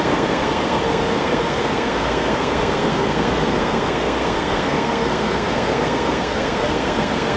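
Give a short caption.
Brasília Metro train running through a station.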